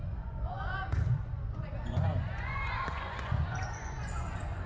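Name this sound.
volleyball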